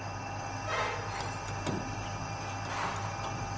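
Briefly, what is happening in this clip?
Metal lathe running with a steady motor hum as its chuck turns a welded-up pinion shaft.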